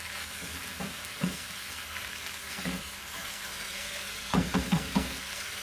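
Chicken and finely shredded vegetables sizzling in a frying pan over a high flame while being stirred with a spatula. The spatula knocks softly on the pan a few times, then four louder knocks come in quick succession near the end.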